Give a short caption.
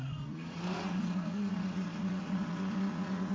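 2006 Dodge Ram's Cummins turbo-diesel engine running low.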